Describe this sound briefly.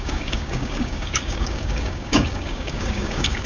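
Close-up wet chewing and lip-smacking of a person eating rice with his hand, made of many small moist clicks and a few louder smacks.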